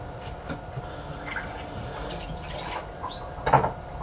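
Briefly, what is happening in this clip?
Fried rice sizzling faintly in a frying pan on the hob, with scattered small pops and ticks.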